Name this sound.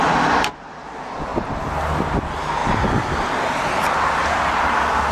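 vehicle window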